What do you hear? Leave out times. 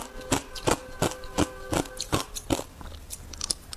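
Hard clear ice being bitten and chewed: rapid, repeated crunches and cracks of ice between the teeth.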